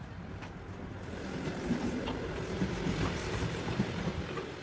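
Moving passenger train heard from the passage between carriages: wheels and rails rumbling and rattling, getting louder about one and a half seconds in, with a few sharp knocks.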